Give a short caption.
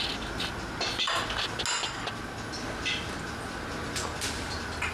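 A metal spoon clinking against a ceramic bowl several times as a spoonful of liver stew is scooped up.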